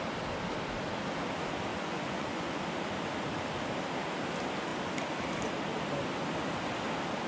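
Steady rushing of a swollen, flood-muddied river, an even, unbroken hiss of water.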